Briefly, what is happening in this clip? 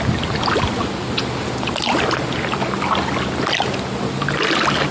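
Kayak paddle blades dipping into calm water and pulling through it.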